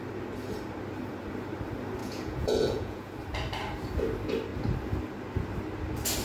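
A single sharp clink about two and a half seconds in, over a steady low rumble, with a few soft rustles of nylon rope being drawn through a knot.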